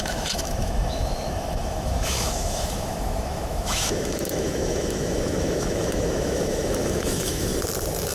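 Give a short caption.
Oysters cooking in their shells over heat.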